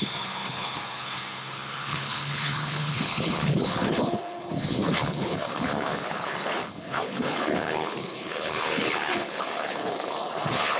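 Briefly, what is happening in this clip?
Thunder Tiger Raptor E720 electric RC helicopter spooling up.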